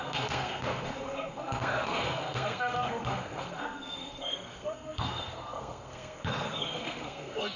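Players' voices talking and calling out across a volleyball court, with several sharp thuds of the volleyball being struck or bounced.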